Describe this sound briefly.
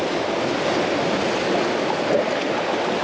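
Steady wash of ocean surf on the shore.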